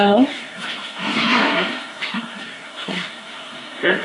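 A butter knife spreading frosting over a cupcake: a soft scraping hiss lasting about a second, then a couple of faint clicks.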